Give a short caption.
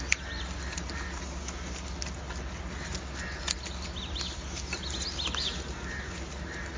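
Crows cawing.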